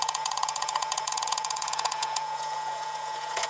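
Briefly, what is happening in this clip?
Kitchen knife slicing bitter gourd on a wooden chopping board.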